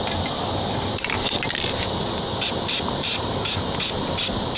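Aerosol spray paint can spraying in a few short sputtering bursts about a second in. It is followed by a regular train of short high-pitched pulses, about two and a half a second, over a steady high hiss.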